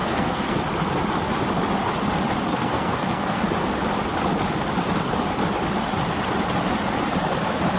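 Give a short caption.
Water gushing steadily out of a black corrugated plastic drain pipe and splashing down a rocky channel: the drain running full, its beaver blockage cleared.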